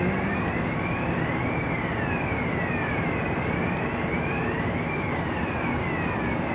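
A siren wailing, its pitch sliding up and down about every two seconds, over a steady rumble.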